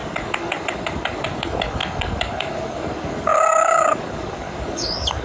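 Indian ringneck parakeet clicking rapidly, about six clicks a second for nearly three seconds, then giving one short harsh call and, near the end, a brief high falling whistle.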